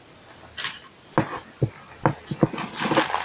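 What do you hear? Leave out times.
A spiral-bound paper notebook being handled: a few sharp knocks.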